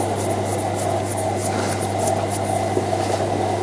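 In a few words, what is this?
fabric rustling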